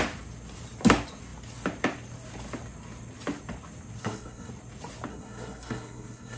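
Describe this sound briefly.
Moist dumpling dough being kneaded by hand in a plastic mixing bowl.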